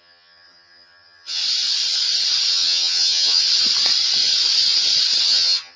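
A loud, steady hiss that starts suddenly about one and a half seconds in and cuts off sharply some four seconds later.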